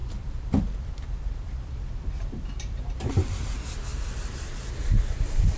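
Rug dropped onto a wooden deck with a sharp thump about half a second in, followed by a few softer thuds as it is settled flat. A steady high hiss starts about halfway through, over a low background rumble.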